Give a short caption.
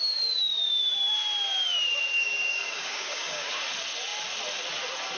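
Castillo firework tower burning: a steady loud hiss of spark fountains and spinning fire-wheels, with crowd voices beneath.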